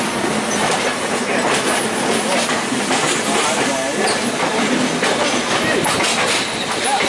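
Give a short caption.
Passenger train running at low speed, heard from an open coach door: a steady rumble of wheels on track with irregular clicks and clatter over rail joints and points.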